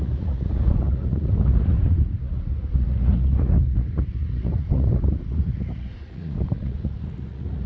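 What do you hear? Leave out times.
Wind buffeting the microphone.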